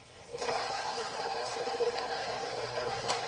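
Electric stand mixer switched on about half a second in, its motor running with a steady whine, then switched off just before the end.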